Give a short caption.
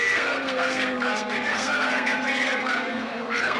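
1970s Formula One race car engines at high revs, several cars together. Their engine notes drop sharply in pitch several times.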